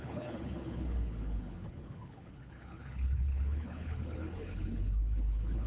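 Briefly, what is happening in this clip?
Truck engine and road noise heard from inside the cab while driving a rough dirt road.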